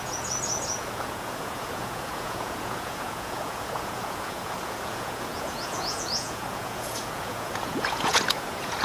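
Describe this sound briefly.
Steady rush of flowing river water.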